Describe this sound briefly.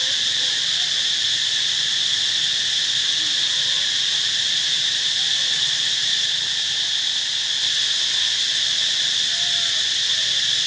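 Steady insect chorus: a continuous high, shrill drone that holds unchanged throughout.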